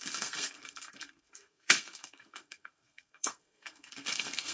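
Protective plastic wrapping being cut and torn open, crinkling, with a sharp crack about two seconds in and a second, smaller one about a second and a half later.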